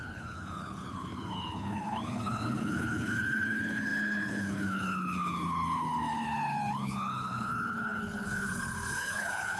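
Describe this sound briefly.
Fire engine sirens wailing, several overlapping and rising and falling out of step, over the rumble of the trucks' engines as they pass.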